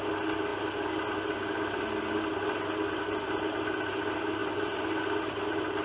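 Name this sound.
wood lathe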